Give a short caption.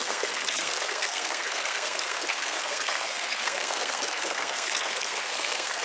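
Creek water rushing steadily through a small metal gold-washing sluice and over the stones around it.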